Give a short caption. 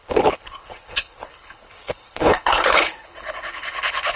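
Jeweller's saw cutting through a thin mother-of-pearl piece in quick, steady rasping strokes.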